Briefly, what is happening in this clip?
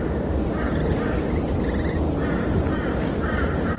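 Rainbow lorikeets calling.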